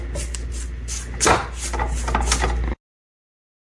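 Silicone spatula scraping around the sides of a stainless steel stand-mixer bowl of frosting, with one sharp knock about halfway through. The sound then cuts out to dead silence.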